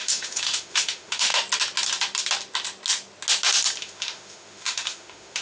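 Plastic lipstick tubes clicking against each other and a clear acrylic organizer tray as they are set in place, a quick irregular run of light clicks and clacks that thins out in the last couple of seconds.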